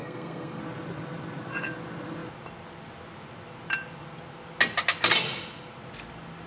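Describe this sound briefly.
Steel clamping brackets clinking and scraping against the steel frame of a trailer mover as they are slid into place by hand.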